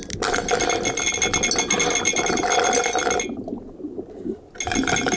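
Gas mask hose dipped into a mug, sucking up the drink with a noisy rattling slurp in two bouts: one of about three seconds, then after a short pause another of about a second and a half.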